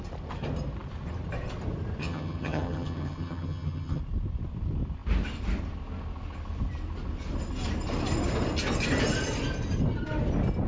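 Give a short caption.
Sugarcane-loading machinery and narrow-gauge railway wagons working: a steady low rumble with repeated metallic clanks and rattles.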